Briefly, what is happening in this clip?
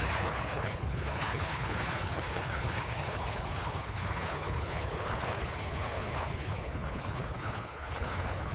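Jet engine noise from a Boeing 717 airliner's two rear-mounted turbofans as it rolls along the runway.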